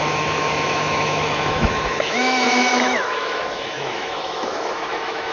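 Small electric fan motors of an RC hovercraft running, a steady whine over a rush of air. A higher motor whine cuts in for about a second midway, and there is a light knock about two seconds in.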